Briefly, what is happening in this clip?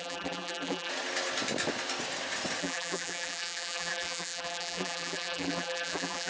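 Metal scraper rasping old paint off a steel motorcycle box by hand, in many short, irregular scratchy strokes. A steady hum runs underneath.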